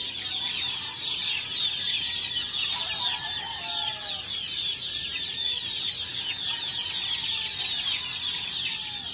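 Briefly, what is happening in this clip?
A dense chorus of high peeping from many young black gamefowl chickens in their pens.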